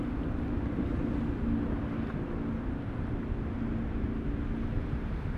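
Motor cruiser's engines droning steadily as it runs at speed through choppy water, its hull throwing spray.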